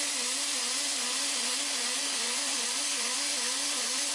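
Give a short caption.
MIG welding arc on aluminium plate, with argon shielding, from a Grovers Energy MIG 200 dual-pulse welder.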